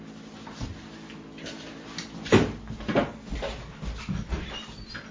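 A dog barking a few times, starting about two and a half seconds in, the first bark the loudest.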